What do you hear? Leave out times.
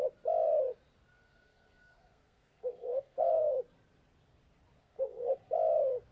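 Spotted dove (tekukur) cooing.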